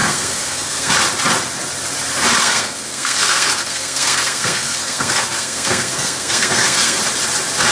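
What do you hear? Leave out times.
A rigid-plastic recycling washing line running: a loud, steady mechanical din with motor hum.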